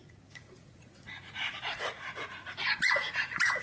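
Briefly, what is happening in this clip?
Australian Terrier squeaking instead of barking.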